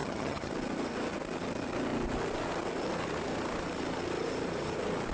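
Leonardo helicopter hovering low: steady rotor and turbine noise with a thin high whine on top, cutting off suddenly near the end.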